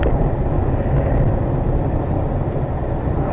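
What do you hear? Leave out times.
Steady road and engine rumble of a car driving at speed, heard from inside the cabin through a dashcam's microphone.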